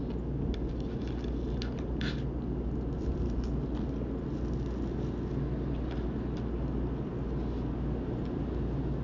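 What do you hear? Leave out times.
A steady low hum and rumble throughout, with a few faint clicks and small handling sounds of a person eating breakfast at a table: a fork on a plate and toast being broken by hand.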